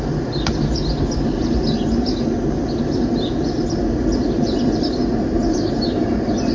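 Small birds chirping again and again over a steady low outdoor rumble, with a single sharp click about half a second in.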